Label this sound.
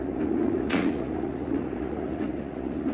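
train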